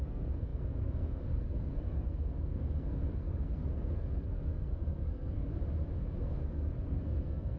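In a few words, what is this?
car engine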